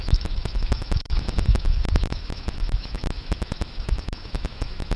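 Outdoor bird-feeder ambience: a steady low rumble with many small clicks and taps, and a short high bird chirp near the end.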